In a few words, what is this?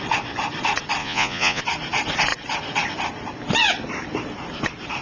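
dog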